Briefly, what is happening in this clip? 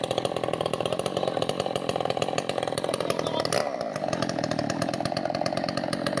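Two-stroke chainsaw cutting into the trunk of a standing albasia tree. The engine runs at high revs under load and several times drops back toward idle before revving up again.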